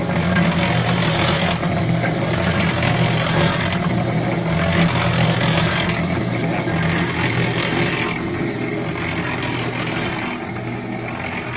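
Small electric cement mixer running: a steady motor and drive hum with wet concrete tumbling in the turning drum, the tumble swelling about every two seconds as the drum goes round.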